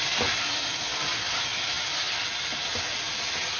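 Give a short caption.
Onion-tomato masala with boiled potato pieces sizzling steadily in a nonstick pan while a wooden spatula stirs through it, with a couple of soft scrapes of the spatula.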